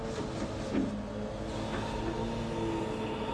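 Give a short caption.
HIAB loader crane in use on a Volvo FE 320 truck: the engine runs at raised revs to drive the crane's hydraulic pump, and the whine steps up and down in pitch as the boom swings and lowers a bulk bag.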